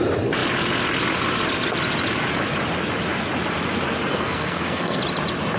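Pickup truck engine idling, a steady rumble and hiss.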